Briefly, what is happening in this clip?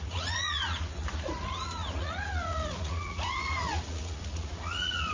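Newborn kittens mewing.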